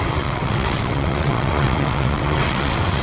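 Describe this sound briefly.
Sea water rushing and surf breaking against a rocky shore, heard from a boat, with wind blowing on the microphone. A steady low hum runs underneath.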